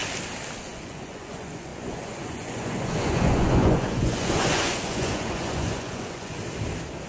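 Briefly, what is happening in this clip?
Adriatic Sea surf.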